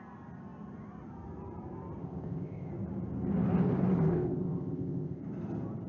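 A roller coaster train rushing past: the noise builds steadily, peaks about three and a half seconds in, then fades.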